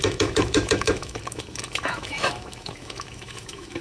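Thick green lentil stew simmering in a pot: a quick run of sharp wet pops in the first second or so, then quieter bubbling.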